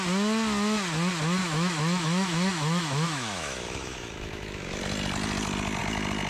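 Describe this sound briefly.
Two-stroke chainsaw cutting wood.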